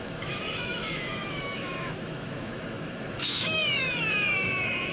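White cat meowing: two long, drawn-out meows that slide down in pitch, the second one louder, with a third beginning at the very end. The cat is begging for food it is watching being peeled.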